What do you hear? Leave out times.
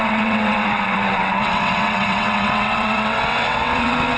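Sport motorcycle engine running hard, recorded from a camera mounted on the bike, over steady wind rush.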